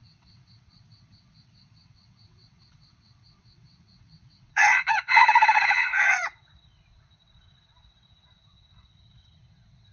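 Red junglefowl rooster crowing once, a call of about a second and a half with a short first note and a longer second one. An insect trills steadily and faintly behind it.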